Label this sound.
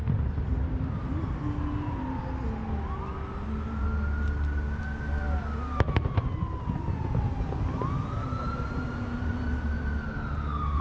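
siren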